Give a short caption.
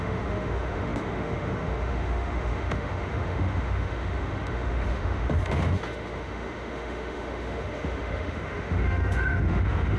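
Amtrak Downeaster passenger train running at speed, heard from inside the coach: a steady low rumble of wheels on rail, with a couple of sharp clicks.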